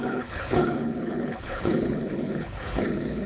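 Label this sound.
dog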